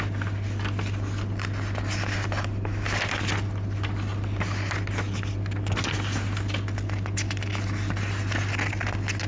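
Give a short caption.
Paper rustling as printed manual pages and leaflets are leafed through and shuffled by hand: a run of short rustles and page flicks.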